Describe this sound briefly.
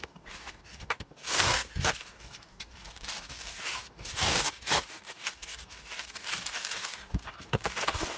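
Plastic bubble wrap being pulled from a roll and handled for packing laptops: irregular crinkling and rustling, with scattered light knocks.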